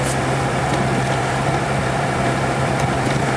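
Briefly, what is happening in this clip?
Jeep's engine and tyre noise heard from inside the cab while driving on a snow-packed road: a steady hum over a wash of road noise.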